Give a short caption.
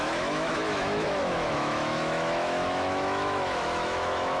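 Car engine at full throttle, accelerating hard from a drag-strip launch: the pitch climbs and drops with four upshifts. It fades a little as the car pulls away.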